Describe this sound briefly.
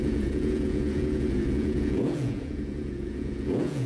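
Suzuki Hayabusa inline-four engine idling steadily while it warms up, newly running after two years off the road.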